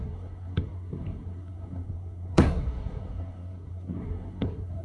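Aerial firework shells bursting. The loudest bang comes about two and a half seconds in and echoes away slowly. Smaller bangs come about a second in and twice more near the end, over a steady low background rumble.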